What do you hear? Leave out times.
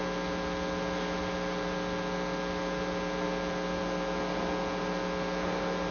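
Steady electrical hum: several constant tones held without change over a faint hiss.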